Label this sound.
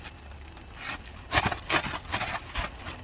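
plastic bag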